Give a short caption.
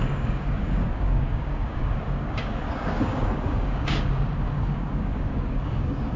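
Steady low rumble of vehicle and road noise.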